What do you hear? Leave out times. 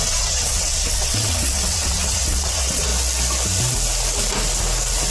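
Sliced onions and spice pastes sizzling steadily in hot oil in a nonstick pot as they are stir-fried into a masala, with a few sharp clicks of the wooden spatula against the pot.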